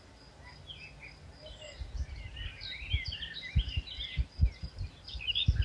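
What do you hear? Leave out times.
Several songbirds singing, a loose chorus of quick chirps and twitters, with a faint, evenly repeated high tick behind them. Low rumbles of wind on the microphone come and go.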